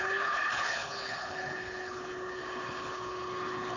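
A steady mechanical hum, a motor running at a constant pitch, louder for about the first second and then even.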